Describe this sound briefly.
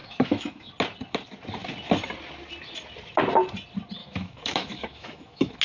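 Irregular sharp knocks and scrapes of a steel pry bar striking and levering wooden formwork boards off a freshly cast concrete foundation wall.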